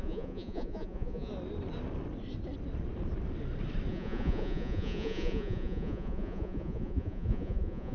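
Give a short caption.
Wind rushing steadily over an action camera's microphone in flight under a tandem paraglider, loud and low.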